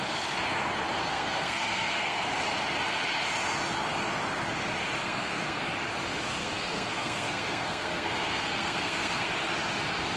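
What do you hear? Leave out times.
Airbus A320 jet engines running at taxi power: a steady rush with a high whine over it that wavers a little.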